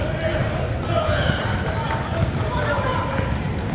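Basketball being dribbled on a hardwood gym floor, with indistinct voices of players and spectators carrying through a large gym.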